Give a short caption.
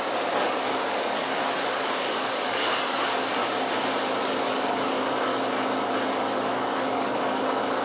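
Lionel model trains, among them a GG1 electric locomotive, running on metal track: a steady rushing rumble of wheels and motors.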